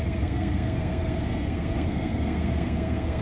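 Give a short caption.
Steady cabin rumble of a Boeing 777-300ER taxiing after landing, from its GE90-115B engines and wheels rolling on the taxiway.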